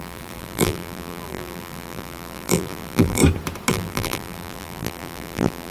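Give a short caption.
Sharp mechanical clicks, about seven or eight at irregular intervals, from a hand working an RBGT-62 radiometer: its rotary range switch being turned through its positions and the instrument being handled.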